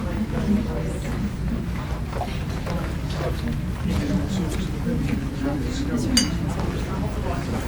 Art Gallery on the Atlantic Ocean - Voices
Voices heard during an art event in the gallery of a liner during an Atlantic crossing.. MixPre 3, 2 x Beyer Lavaliers.
1 August